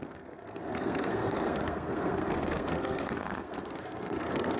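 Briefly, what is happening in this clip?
Riding noise picked up by a camera mounted on a moving bicycle: a steady rush of wind on the microphone and tyres on the road, with scattered sharp knocks and rattles from bumps.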